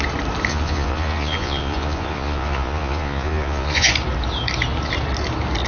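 A corgi chewing and biting on raw lamb tail held in a gloved hand, with scattered small crunches and one sharp crunch about three and a half seconds in, over a steady low hum.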